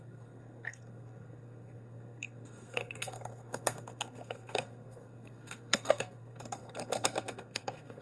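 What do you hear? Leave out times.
A fabric lunch bag being zipped shut.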